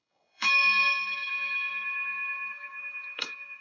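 A metal chime struck once, ringing with several clear overtones that fade slowly over about three seconds, with a short tap just before it dies away.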